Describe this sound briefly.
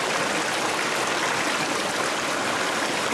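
River water flowing steadily past the rocks, a continuous rushing trickle.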